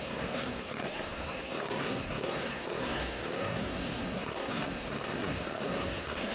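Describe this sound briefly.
Electric hand mixer running steadily, its twin wire beaters whipping butter and icing sugar into buttercream, with frequent clicks as the beaters knock against the bowl.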